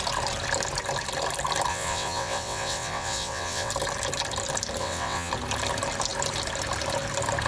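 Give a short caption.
Small tabletop water fountain running, water trickling and splashing steadily from spouted pots down into its basin.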